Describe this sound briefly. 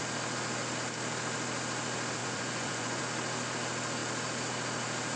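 Steady machine drone with a constant hiss, unchanging throughout.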